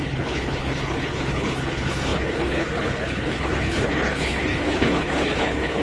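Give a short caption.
Motor-driven rotary chekku oil presses running steadily while crushing groundnuts for oil, a continuous mechanical hum.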